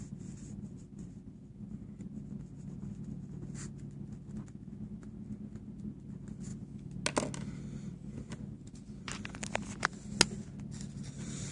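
Ballpoint pen writing on a paper worksheet: faint scratching strokes, with a few sharp clicks and knocks of handling later on, over a steady low hum.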